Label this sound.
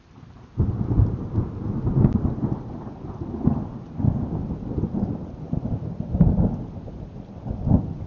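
thunder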